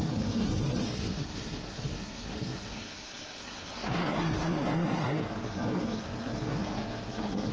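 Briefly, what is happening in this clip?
Heavy rain falling steadily during a thunderstorm.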